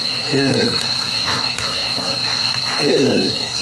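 Steady high-pitched insect chirring that pulses about three times a second, under two short low murmurs from a man's voice and a few light clicks.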